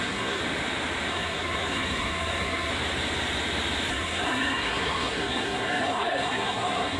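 Super Hokuto diesel limited express train pulling out of the station, its engines and running gear giving a steady rumble; from about four seconds in, intermittent high steady tones sound over it.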